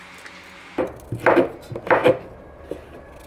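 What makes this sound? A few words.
knife chopping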